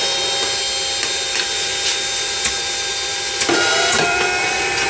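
Low electric hum of a vinyl cutter with a few faint ticks. Two short knocks come about three and a half and four seconds in, after which a new steady tone carries on, as the knife carriage is stepped with the arrow keys to line the knife up over a registration mark.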